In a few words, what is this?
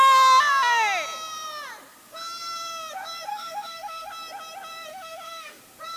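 curlers shouting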